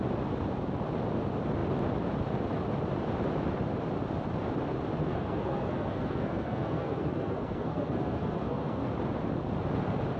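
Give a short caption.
Steady rushing wind and tyre noise of a 2002 BMW E46 330Ci driving at road speed, with no engine note standing out.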